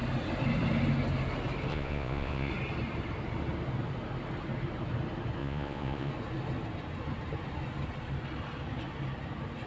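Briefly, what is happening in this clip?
Vehicle engine and heavy-traffic rumble heard from inside the cab of a vehicle creeping along in a traffic jam. It is a steady low drone whose engine note shifts now and then.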